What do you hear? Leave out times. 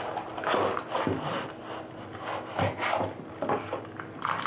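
Handling noise of a cardboard ammunition box being opened and its plastic cartridge tray slid out and moved about: scraping, rubbing and a run of clicks.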